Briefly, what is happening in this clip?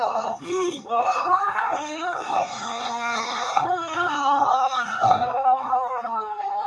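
A loud, high-pitched, wavering vocal sound close to the microphone. It runs almost unbroken.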